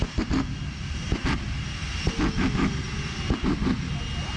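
Hot Streak jet truck's jet engine running with its afterburner lit: a loud, deep rumble with irregular crackling pops.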